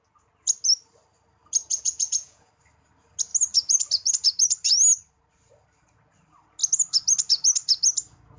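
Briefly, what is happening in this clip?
Male sunbird singing.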